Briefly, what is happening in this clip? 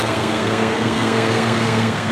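Engines of old pickups and cars racing on a dirt track.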